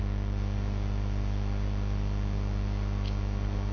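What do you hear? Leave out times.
Steady low electrical mains hum with faint hiss, unchanging throughout.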